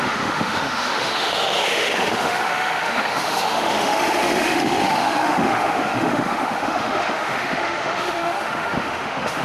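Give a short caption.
Road traffic: cars driving past one after another on a multi-lane street, each pass swelling and fading away with a falling pitch of tyre and engine noise.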